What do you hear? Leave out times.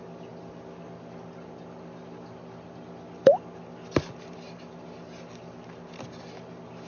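Steady hum of a homemade icebox incubator.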